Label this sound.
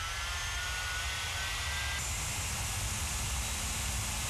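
electric ducted fan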